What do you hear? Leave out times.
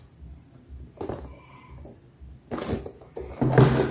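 A cardboard pistol box being handled and opened, with irregular rustling, scraping and soft knocks of the cardboard and its packaging.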